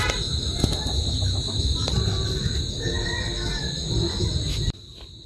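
Steady, high-pitched insect trilling, a continuous chorus of crickets, over a low background rumble that drops away abruptly about five seconds in.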